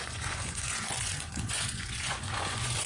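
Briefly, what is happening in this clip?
Maine Coon cat chewing and mouthing a fabric toy: a continuous crackly, crinkling sound with irregular sharper crackles.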